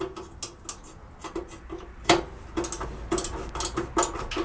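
Screwdriver working the screws of a Suburban NT-30SP furnace's metal burner plate, making an uneven run of clicks, about three a second, with one louder click a little past two seconds in.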